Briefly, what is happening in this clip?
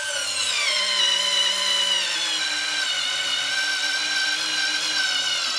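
WORX WX240 4V cordless screwdriver's motor whining as it drives a 2-inch screw into wood with no pilot hole.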